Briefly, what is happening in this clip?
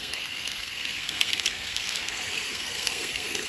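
Model railway train running along the track.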